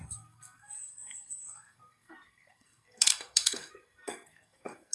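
Sharp clicks and knocks of small hard parts being pulled and handled, in a cluster about three seconds in and a few single ones after, as the inner parts are taken out of a cracked plastic spin-dryer gearbox.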